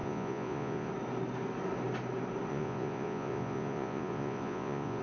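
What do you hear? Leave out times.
Austal 40 m high-speed catamaran ferry under way at speed: a loud, steady drone of its engines, with an even hum, over the rush of water and air from the wake.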